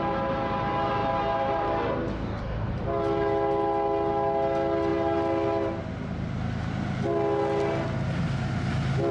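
CSX diesel locomotive's air horn sounding the grade-crossing signal as it approaches: two long blasts, a short one, then a long one, over the low rumble of the train.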